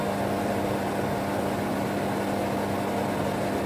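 Steady appliance hum over a low, even sizzle of chopped garlic frying in a little oil in a wok.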